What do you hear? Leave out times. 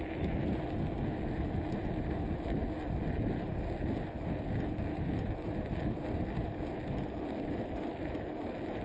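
Steady rush of wind noise on the microphone mixed with tyre rumble from a bicycle coasting fast down an asphalt road.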